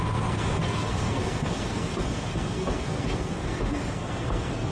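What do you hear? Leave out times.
Railway passenger coaches rolling past close by, their wheels clicking and clattering over the rail joints in a steady run that eases off a little as the train goes by.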